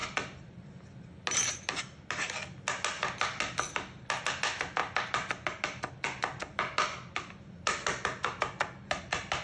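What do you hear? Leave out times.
Cleaver-style knife chopping garlic on a plastic cutting board.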